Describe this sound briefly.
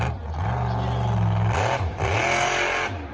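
Krazy Train monster truck's engine revving hard and falling back again and again.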